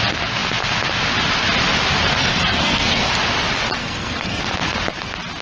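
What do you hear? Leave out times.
Steady rain falling, with frequent sharp taps of drops landing close by.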